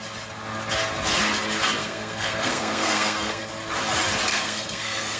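Tractor-driven PTO wood chipper running at speed, chipping branches fed into its hopper in repeated bursts of crackling noise over the steady drone of the tractor engine.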